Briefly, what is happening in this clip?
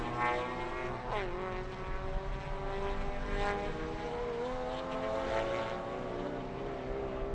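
Several race car engines running hard on a circuit, their pitch climbing and dropping through gear changes as the cars pass.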